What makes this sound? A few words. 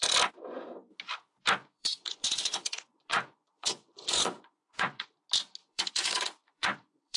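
magnetic balls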